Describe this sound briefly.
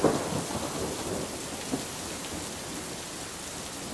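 Steady rain with thunder.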